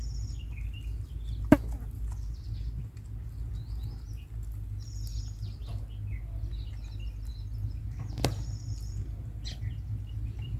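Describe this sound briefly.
Small birds chirping now and then over a steady low outdoor rumble.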